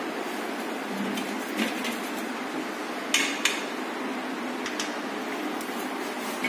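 A few light knocks and clicks from a hand handling a kitchen wall cabinet's lift-up door and its fitting, the two loudest close together about three and a half seconds in, over a steady background hiss.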